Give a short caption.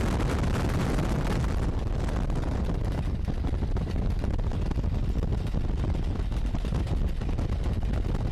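Loud, steady rush of wind and road noise inside a car driving at speed beside a passing passenger train.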